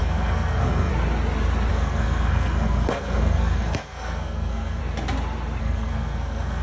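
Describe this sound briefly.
Sharp metal knocks from the sleeve installation plate being handled against an aluminum Ford Coyote engine block, heard over steady shop noise.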